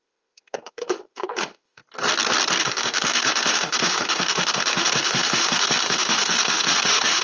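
A few short knocks, then a Pampered Chef manual food processor's pull cord being yanked over and over, its blades whirring with a fast, even rhythm as they chop red onion, cilantro and jalapeño in the plastic bowl.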